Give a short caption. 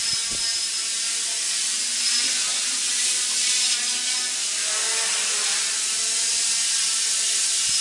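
Erle-Copter quadcopter's electric motors and propellers whirring in flight, the pitch drifting up and down as the motor speeds change, with a steady high whine on top.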